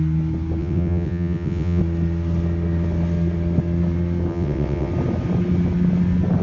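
Engine of a small fibreglass motorboat running steadily under way, a constant low hum, with wind buffeting the microphone and water splashing against the hull.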